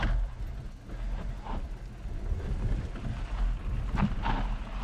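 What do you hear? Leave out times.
Wind buffeting the microphone as a mountain bike rides down a rough dirt and gravel trail, with the bike's rattles and knocks over the bumps.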